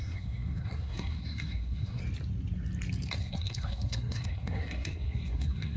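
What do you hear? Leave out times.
Mangrove mudflat ambience.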